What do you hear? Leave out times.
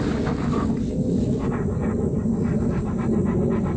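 Alaskan Malamute panting quickly and evenly.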